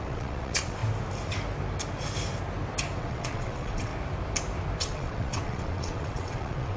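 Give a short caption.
Close-miked chewing of glazed roast chicken.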